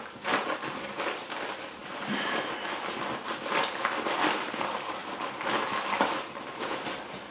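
Hands rummaging in a fabric pouch of a Vanquest Trident 20 sling bag: irregular soft rustling of the bag material with light clicks and taps of small items being moved about.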